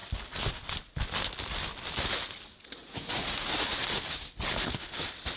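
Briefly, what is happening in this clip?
Sleeping bag, quilt and inflatable sleeping pad rustling and crinkling as they are handled and spread out, with irregular sharp crinkles throughout.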